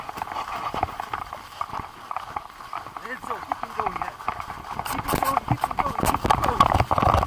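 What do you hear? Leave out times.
Paraglider launch run on snow.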